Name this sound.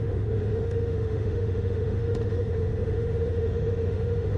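motorcycle engine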